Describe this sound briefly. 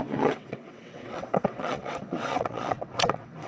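A chimney inspection camera rubbing, scraping and knocking against the clay flue tiles as it is lowered down the chimney, with several sharp knocks and a steady low hum underneath.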